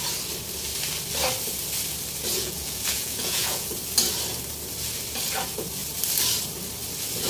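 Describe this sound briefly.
Fried rice sizzling in a steel wok while a metal spatula stirs and tosses it. The spatula scrapes and knocks against the wok again and again.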